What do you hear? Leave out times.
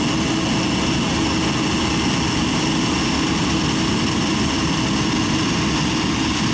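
Claas Dominator 88 SL combine harvester running under load while threshing rye: a steady diesel drone with held whining tones from the machine.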